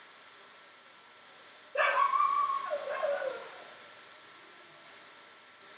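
A dog giving two drawn-out yelping barks about one and a half seconds in, the second falling in pitch.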